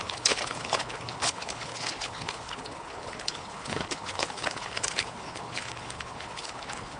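Birds foraging on the forest floor, a blue jay among them: irregular sharp taps, pecks and rustles in dry leaf litter and on dead wood. The loudest taps come about half a second and a second in.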